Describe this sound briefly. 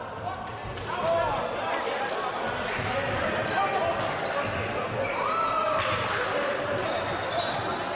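Basketball game sounds in a gym: a ball bouncing on the hardwood court amid players' and spectators' voices calling out, echoing in the hall.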